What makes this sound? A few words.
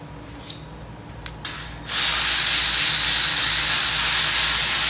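cordless ratchet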